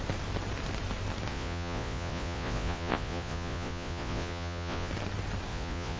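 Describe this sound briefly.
Steady hiss with scattered faint crackles and a low hum: the surface noise of an old film soundtrack.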